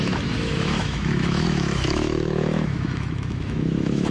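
KTM 85cc two-stroke dirt bike engine revving under throttle, its pitch climbing then dropping about three seconds in, with wind rumble and rattling on a helmet-mounted camera.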